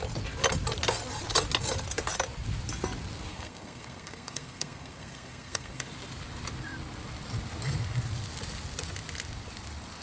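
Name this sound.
grilling fish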